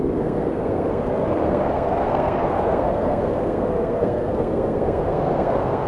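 Loud, steady rumbling noise with no pitch, swelling a little in the middle and easing slightly near the end.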